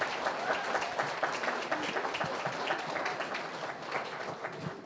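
Audience applauding with many hands, dying away near the end.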